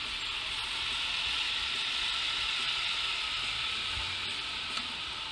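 A steady, high-pitched hiss over a faint low rumble from a car driving along a street; the hiss eases a little near the end.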